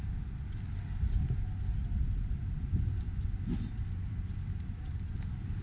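Steady low rumble of wind buffeting the action camera's microphone, with one brief sharp sound about halfway through.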